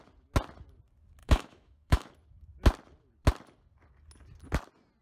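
CZ SP-01 9mm pistol firing a string of eight shots, mostly in pairs about half a second apart, with a longer pause before the last pair.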